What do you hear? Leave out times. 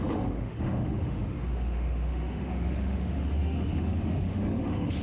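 Heavy diesel trucks driving off a ferry's steel loading ramp, engines rumbling under load as they pull up onto the deck grating, with a few clanks as the wheels cross the ramp plates.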